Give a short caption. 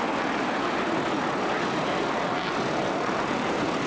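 Military jet aircraft flying overhead in formation, their engines making a loud, steady rushing noise.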